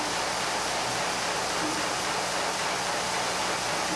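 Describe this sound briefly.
A collated screw assembly machine running at full output, about 1,800–2,000 screws a minute, making a loud, dense, steady noise like rushing water, with a faint low hum underneath.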